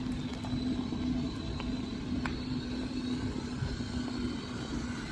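Neta L range-extender hybrid creeping forward at low speed on battery power, its engine not running: a low, steady hum that fades out about four and a half seconds in.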